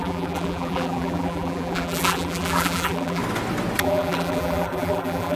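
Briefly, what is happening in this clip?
Indoor room tone at a sushi counter: a steady machine hum.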